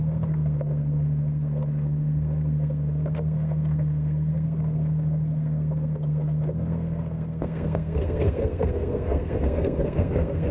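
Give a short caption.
2020 Toyota 4Runner TRD Pro's 4.0-litre V6 running steadily under load as it climbs a gravel and rock trail, holding one even pitch.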